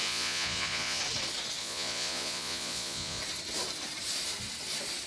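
Compressed air hissing steadily from an air blow gun as it is blown through a car radiator's core, driving dirt and debris out the other side.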